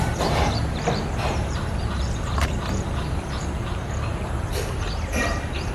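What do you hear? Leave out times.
House sparrows chirping rapidly and continuously over a steady low rumble, with a few sharp clicks.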